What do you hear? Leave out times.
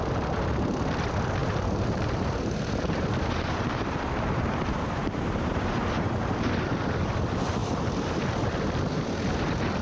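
Racing kart's small single-cylinder engine running hard under racing load, heard from the kart itself, with other karts close by.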